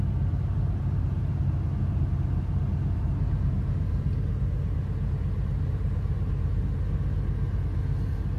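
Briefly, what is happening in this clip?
Semi truck's diesel engine running steadily, a low even rumble heard from inside the cab.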